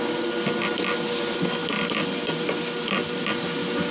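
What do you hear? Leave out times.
Gözleme made from filled lavash frying in oil in a nonstick pan, with a soft steady sizzle and scattered clicks and scrapes of utensils against the pan.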